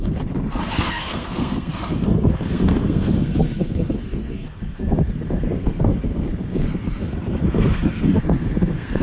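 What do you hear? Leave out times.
Axial Capra 1.9 radio-controlled rock crawler working over granite: irregular knocks, clicks and scrapes of its tyres and chassis on the rock.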